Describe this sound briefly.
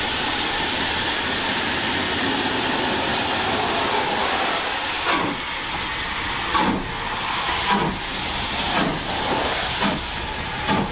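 Steam locomotive pulling away from a standstill: a steady loud hiss of steam escaping around its cylinders.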